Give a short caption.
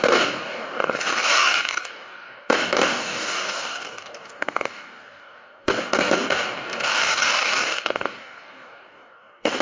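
Compound firework cake firing its shots.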